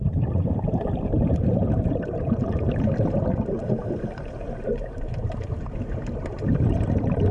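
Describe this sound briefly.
Muffled underwater rush and gurgle of scuba bubbles, recorded below the surface. It is strongest in the low range and swells and eases unevenly.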